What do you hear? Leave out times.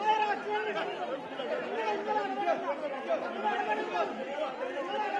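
A crowd of many voices talking and shouting over one another at once in a scuffle, a dense, unbroken din in a large hall.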